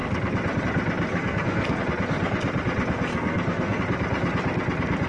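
Outrigger fishing boat's engine running steadily under way, with a fast, even throb.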